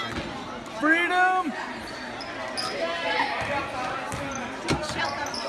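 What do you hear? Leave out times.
Basketball game on a hardwood gym floor: the ball bouncing, sneakers squeaking and indistinct shouts from players and spectators.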